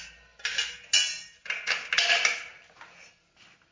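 A series of sharp metallic clinks and scrapes, about six in quick succession, each with a short ringing tail, dying away in the last second.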